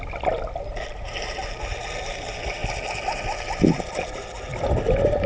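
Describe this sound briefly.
Water sloshing and gurgling, heard muffled through a camera held underwater just below the surface, with scattered crackles.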